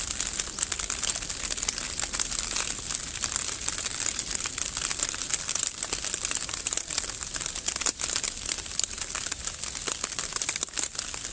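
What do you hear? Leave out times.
Steady rain falling: a dense, even hiss of many small drop impacts.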